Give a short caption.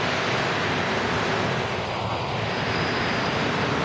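Montreal Metro rubber-tyred train running past the platform and pulling out of the station, a loud steady noise with slowly sweeping tone as the cars go by.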